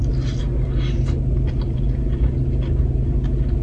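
Chewing a mouthful of lobster mac and cheese: soft, scattered mouth clicks and smacks, over a steady low hum inside a car.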